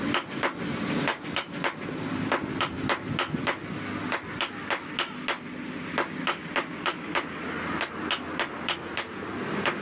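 Hammer blows on red-hot disc-plough steel on an anvil during hand forging. Each blow is a sharp metallic strike, about three a second, in runs of three to five with short pauses between.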